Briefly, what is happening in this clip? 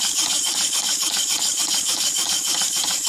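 Large model vertical live steam engine running steadily, its exhaust giving a fast, even beat of steam chuffs with a hiss. The sound gradually grows quieter.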